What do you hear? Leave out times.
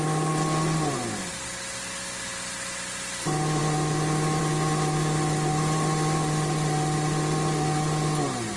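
Toyota Previa SC14 supercharger, belt-driven off an idling Subaru FB25 flat-four, whining steadily while its electromagnetic clutch is engaged.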